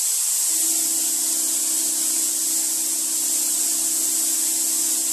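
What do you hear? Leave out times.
Paint spray gun hissing as compressed air atomises sealer onto car body panels.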